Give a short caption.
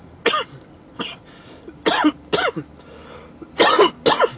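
A man coughing hard, about six harsh coughs in short bursts with breathy exhales between, after inhaling a dab of cannabis concentrate vapour that caught in his throat.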